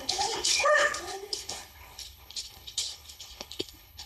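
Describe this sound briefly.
A dog barking.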